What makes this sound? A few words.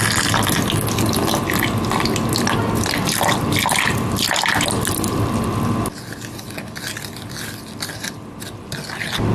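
pouring liquid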